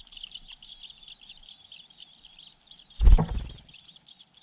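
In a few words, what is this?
bird chicks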